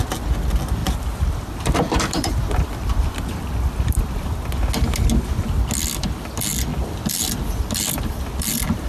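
Ratchet wrench with a half-inch socket clicking as it runs the wiper arm's retaining nut back down onto the pivot. A few scattered clicks come first, then from about two-thirds of the way in short bursts of clicking repeat regularly, about one every two-thirds of a second, with each back-swing of the handle.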